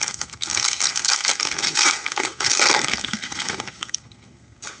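Plastic wrapper of a 2018-19 Upper Deck MVP hockey card pack being torn open and crinkled in the hands, stopping about four seconds in.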